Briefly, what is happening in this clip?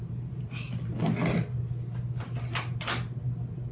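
Freezer paper being pulled from its box and unrolled: a run of short paper rustles and crinkles.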